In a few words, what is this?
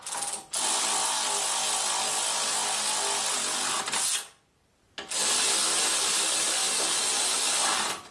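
power tool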